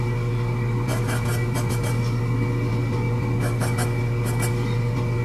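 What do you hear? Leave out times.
Charcoal pencil scratching on drawing paper in short groups of quick strokes, about eight bursts with pauses between, over a steady low hum.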